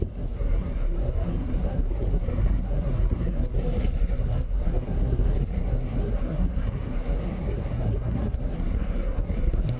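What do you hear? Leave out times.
A 2006 Ford F-150 driving along an unpaved road, heard from inside the cab: a steady rumble of engine and tyre noise.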